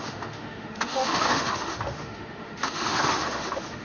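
Hayter petrol lawnmower being pull-started by its recoil cord, a pull about every two seconds: each begins with a sharp snap and a whirr of the engine turning over, then fades away because the engine does not catch.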